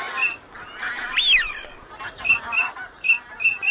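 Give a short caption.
A flock of waterfowl, geese among them, calling in a rapid run of short honks.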